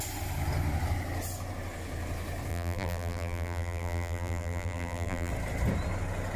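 Truck engine idling with a steady low rumble, and a single brief knock near the end.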